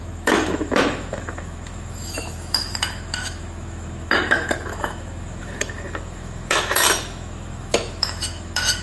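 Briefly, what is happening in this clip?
A metal spoon scraping and clinking against ceramic plates, with plates knocked and set down on a table, as dry spice seeds are tipped from one plate into another. The sounds come as scattered short clinks and scrapes.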